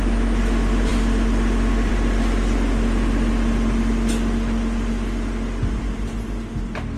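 Steady mechanical drone of a running machine with a deep low hum and a steady tone above it, with a few light clicks. It fades out over the last two seconds.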